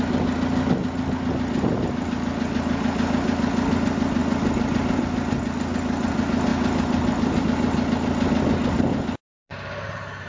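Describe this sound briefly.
Boat engine running with a steady, loud drone.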